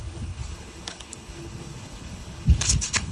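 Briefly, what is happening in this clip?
A small knife slicing a green chilli held in the hand, with a few sharp clicks.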